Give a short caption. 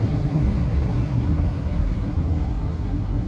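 Steady hum and hiss of a large showroom hall's air handling, with a faint steady tone held underneath.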